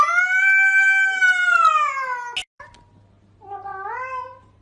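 A silver cat gives one long, loud yowling meow at its own reflection in a mirror, rising and then falling in pitch, cut off abruptly about two and a half seconds in. About a second later comes a shorter, quieter meow with a bending pitch.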